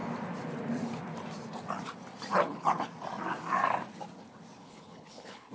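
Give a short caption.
Pit bull terrier adult and puppy play-fighting, with short growling dog sounds.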